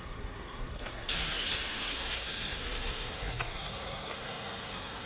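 Steady hiss of rushing river water that starts abruptly about a second in.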